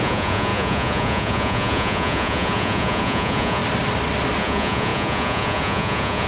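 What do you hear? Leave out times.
Street traffic around a Mercedes-Benz Arocs concrete mixer truck running its diesel engine.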